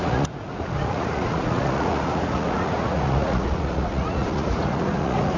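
Sea surf washing and breaking in the shallows, a steady noisy rush, with the scattered voices of a beach crowd and wind on the microphone mixed in. The sound dips briefly under half a second in.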